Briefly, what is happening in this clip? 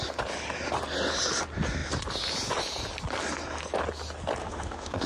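Footsteps on a rocky, gravelly dirt trail, an irregular run of crunches and scuffs, with the walker's breathing.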